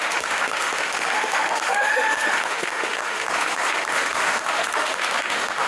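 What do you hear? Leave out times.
Audience applauding steadily.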